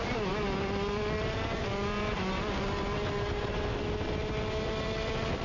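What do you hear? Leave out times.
Onboard sound of a ROK Shifter kart's 125cc two-stroke engine at racing speed, its revs rising and dropping again and again, with the engines of other karts running close by.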